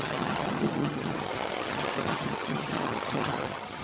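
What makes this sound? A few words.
wind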